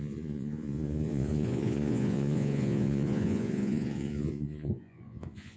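A motor vehicle's engine running close by, growing louder over the first few seconds and then fading away about five seconds in. A shorter swell of engine sound comes near the end.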